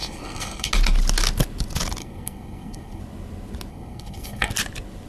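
Trading cards being handled on a table mat: a flurry of small clicks and scrapes in the first two seconds, then a couple of light taps near the end.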